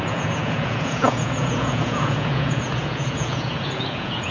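Hens feeding on yogurt, giving one short, soft cluck about a second in, over faint, repeated high chirps.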